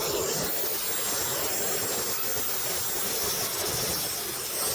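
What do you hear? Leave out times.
RC model jet's small turbine engine running in flight, heard from a camera on board: a loud rush of air and exhaust with a thin high whine.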